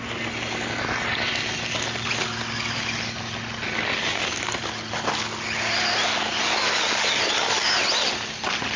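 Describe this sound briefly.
Losi Promoto MX RC motorcycle being driven on loose gravel: its tyres scrabble over the gravel with a faint steady electric hum underneath.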